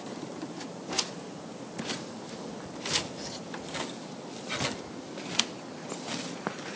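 Boots stepping down snow-covered wooden porch steps: faint crunching footfalls, roughly one a second.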